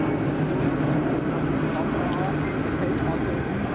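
Jet engines of a Boeing VC-25A (Air Force One) running at low power as it taxis: a steady, even hum with no rise or fall.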